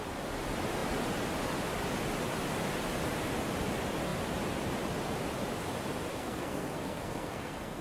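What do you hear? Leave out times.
Ocean surf breaking and washing close by, a steady rushing noise without a clear wave-by-wave rhythm.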